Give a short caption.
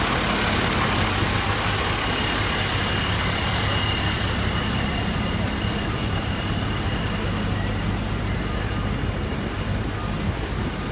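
Heavy diesel engines of fire apparatus running steadily with a low, even hum.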